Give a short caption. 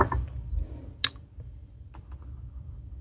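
Small handling noises on a desk as a bamboo-handled ink tool is picked up and brought to the page.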